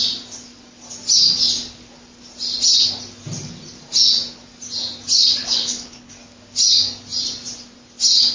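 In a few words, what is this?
sparrow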